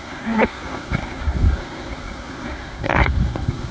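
Bush flies buzzing in short passes, the loudest just after three seconds in, with a faint low rumble between them.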